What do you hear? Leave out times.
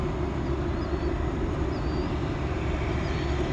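Steady jet noise from a parked Boeing 727-200 freighter with JT8D engines, an even rumble and hiss that holds level without spooling up or down.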